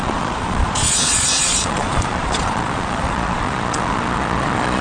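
A short rasping hiss or rustle lasting just under a second, about a second in, the loudest sound here, followed by a few faint ticks over quiet outdoor background.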